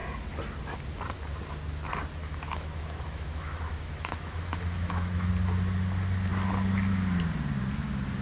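A borzoi gnawing on a bone, its teeth making irregular crunching clicks. A steady low drone sits beneath and drops in pitch near the end.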